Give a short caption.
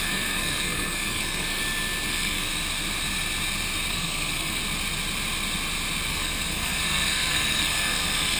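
Bo 105 twin-turbine helicopter in flight, heard from inside the cabin: a steady turbine whine over rotor and air noise.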